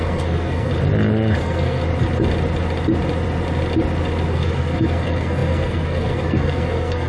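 About six light metallic clicks, roughly one a second, as the floating brake disc of a Lambretta TV175 disc-brake hub is rocked on its drive pins, over a steady low hum from a fan heater.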